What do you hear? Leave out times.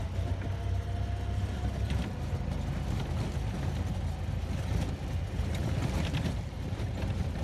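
Vehicle driving fast over rough, unpaved grassland: a steady low rumble of engine and tyres, with a few brief rattles and bumps.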